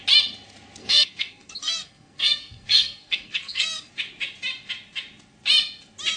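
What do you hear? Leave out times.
Zebra finch calling.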